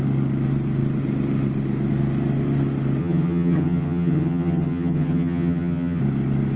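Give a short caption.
A small engine running steadily at one speed.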